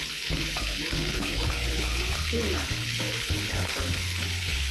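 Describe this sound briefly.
Sweet potato tops sizzling in a hot oiled pan as they are stirred and turned with a metal fork, with the fork clicking and scraping against the pan. The sizzle starts suddenly a moment in.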